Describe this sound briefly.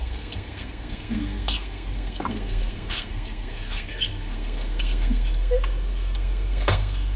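Plastic spatula stirring and scraping cubed kalot cheese and butter as they melt in a nonstick frying pan for mıhlama, with scattered light clicks of the spatula on the pan and a soft sizzle at times.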